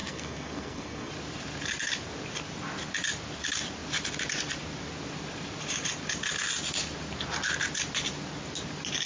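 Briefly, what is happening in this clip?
Small metal tool scraping pressed eyeshadow powder out of a compact's pan, in short irregular scratchy strokes that come in clusters.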